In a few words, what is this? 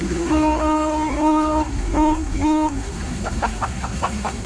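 truck horn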